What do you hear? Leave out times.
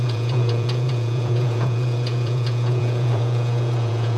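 Drill press motor running with a steady hum while its twist bit is fed down into aluminum tube, with light scattered clicks from the cutting.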